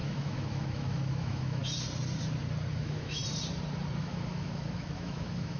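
A steady low hum, like a distant engine, with four short high-pitched bursts over it.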